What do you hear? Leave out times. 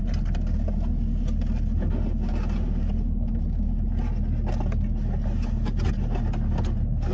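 A parked car's engine idling, a steady low hum heard inside the cabin, with scattered light clicks and rustles of takeout containers and bags being handled.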